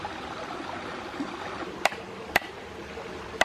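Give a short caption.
Steady rush of a rainforest stream running over rocks, with a few light knocks.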